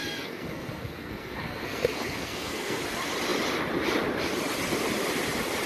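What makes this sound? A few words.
sea waves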